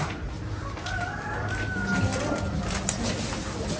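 A faint bird call: one long, slightly falling note lasting about a second and a half, heard over low room noise and soft rustling.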